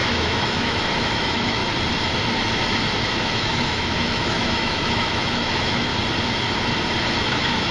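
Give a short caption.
Steady, even whirring of many indoor cycling bikes' flywheels spinning as a class pedals.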